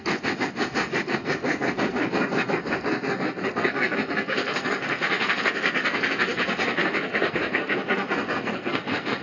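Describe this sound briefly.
Two Bagnall 0-4-0 saddle-tank steam locomotives working a train together, exhausting hard in rapid, even chuffs.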